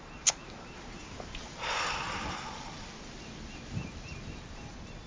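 Rural outdoor ambience: a small bird chirping in a faint, evenly repeated series, with a sharp click about half a second in and a brief rustling hiss around two seconds in.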